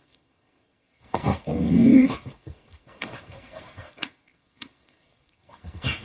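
A dog chewing a squeaky chicken toy: squeaks from the toy mixed with the dog's growling, in a loud bout about a second in and another near the end.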